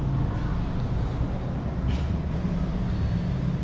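Steady low background rumble, like distant traffic or building machinery, with one brief soft hiss about two seconds in.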